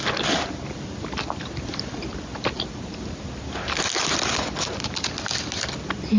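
Close-up chewing of a very chewy caramel-peppermint candy: soft, scattered wet mouth clicks, with a louder cluster of chewing sounds about four seconds in. Near the end comes a short hummed "mm".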